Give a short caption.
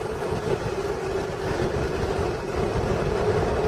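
1996 Acura NSX's mid-mounted 3.0-litre V6 heard from inside the cabin, under load through a lap, with steady tyre and road noise underneath. The engine note holds fairly level while the car eases through a corner.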